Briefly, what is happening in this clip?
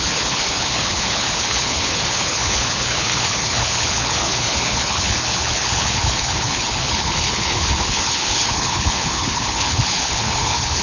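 A ring of vertical fountain jets splashing: a steady rush of falling water hissing onto wet paving.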